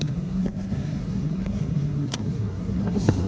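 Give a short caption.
A boat motor hums steadily and low, with wind on the microphone and scattered sharp clicks of rod and reel.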